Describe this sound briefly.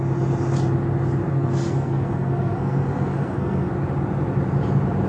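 Vehicle engine running steadily at cruise with road noise, heard from inside the cab.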